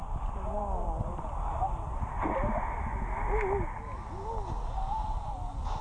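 Muffled sound recorded with the camera under water: a steady low rumble of water moving around the camera, with voices above the surface heard dully through the water, too muffled to make out words.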